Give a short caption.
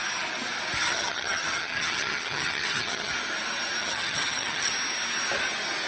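DeWalt DCV501HB 20V cordless handheld vacuum running steadily, drawing air through its hose and extension wand: an even rushing hiss over a constant motor tone, with a few faint ticks now and then.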